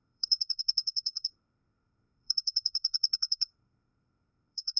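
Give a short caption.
Male Loxoblemmus doenitzi (모대가리귀뚜라미) cricket singing, recorded at 29 °C.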